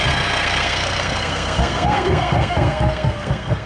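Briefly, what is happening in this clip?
Safari jeep engine running steadily.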